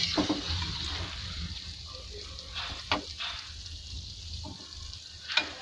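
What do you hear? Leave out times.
Dough balls deep-frying in hot oil, a steady sizzle. A perforated metal spoon stirs them several times, scraping and clinking against the pan.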